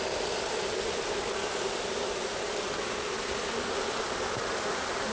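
Steady hum of many honeybees buzzing over an open hive.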